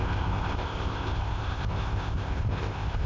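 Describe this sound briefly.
A steady hum while a car is filled at a gas pump.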